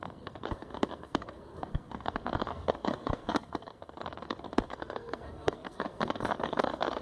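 Aerial fireworks shells bursting overhead: a dense, irregular run of bangs and crackling from the falling stars.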